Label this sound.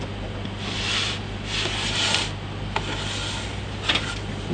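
handling noise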